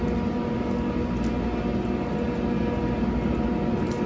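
Steady hum and hiss of a running kitchen appliance, with a faint steady tone in it. A few faint soft ticks come from a silicone basting brush dabbing melted butter onto raw Cornish hens in a cast iron skillet.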